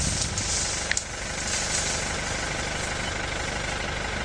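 Safari jeep's engine idling steadily, with one sharp click about a second in.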